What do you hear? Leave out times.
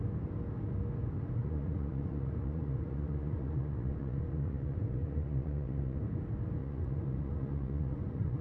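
Jet airliner cabin noise on descent, heard at a window seat: a steady low rumble of the engines and rushing air, with a faint steady hum above it.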